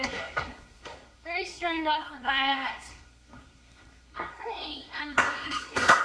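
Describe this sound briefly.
Metal skillet and spoon knocking and clattering as the grease is drained off browned beef into a small bowl, mixed with indistinct voice sounds.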